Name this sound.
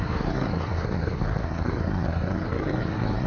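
road traffic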